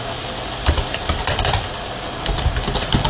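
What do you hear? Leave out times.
Typing on a computer keyboard: quick runs of key clicks, broken by short pauses between words and phrases.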